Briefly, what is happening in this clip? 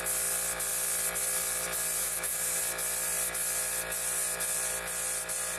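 Electric paint sprayer's turbine running steadily, a motor whine under the hiss of paint spraying from the gun.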